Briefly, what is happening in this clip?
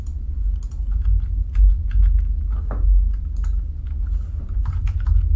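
Computer keyboard keys tapped in scattered, irregular keystrokes while a number is typed into a field, over a steady low hum.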